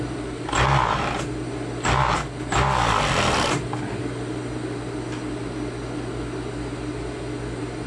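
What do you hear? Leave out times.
Industrial sewing machine, its motor humming steadily, with several short, louder bursts as it stitches the fabric in quick runs.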